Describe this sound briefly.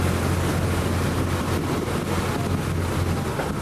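Boat engine running with a steady low hum under the rush of water and wind on the microphone.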